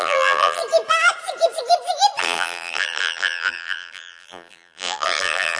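High-pitched laughter in repeated fits, trailing off past the fourth second, then breaking out again in a fresh burst about a second later.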